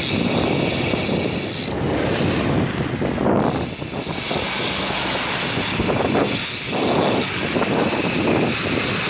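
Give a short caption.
Wind buffeting the microphone of a camera on a moving bicycle, a loud rough rushing that swells and dips, mixed with road noise.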